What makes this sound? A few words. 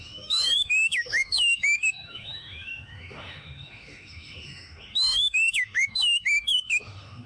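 magpie-robin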